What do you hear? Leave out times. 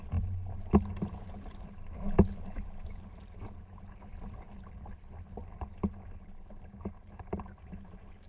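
Kayak being paddled.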